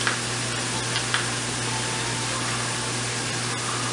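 Two faint clicks of a Fire TV remote's direction button, about a second apart, over a steady low hum.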